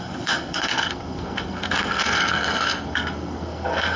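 Small toy car clicking and clattering against concrete as it is handled and pushed: a sharp knock about half a second in, a few quick clicks after it, then a scraping, rattling stretch in the middle.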